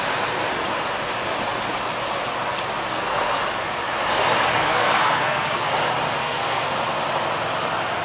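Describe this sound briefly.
Steady in-cab drone of a semi truck under way.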